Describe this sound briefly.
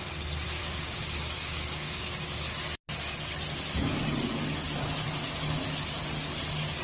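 Gantry arc welder running two torches along a steel crane boom: the steady hiss of the welding arcs over a low, unevenly pulsing machine hum.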